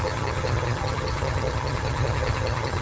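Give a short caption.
Diesel engine of a tipper truck running steadily while the dump body's hydraulic hoist is worked.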